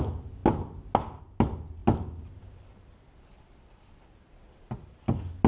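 Knocks on the air filter housing of a New Holland L230 skidsteer, tapping a tight new filter to seat it: five sharp knocks about half a second apart, a pause of about three seconds, then two more near the end.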